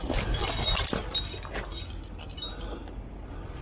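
Metal climbing gear racked on a harness, carabiners and cams, clinking and jangling as the climber moves, busiest in the first two seconds and then dying down to a few clinks.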